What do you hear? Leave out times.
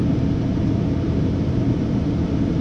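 Steady cockpit drone of a Hawker 800XP climbing just after takeoff: its two rear-mounted turbofan engines at climb power and the rush of air past the flight deck, with a low steady hum running under it.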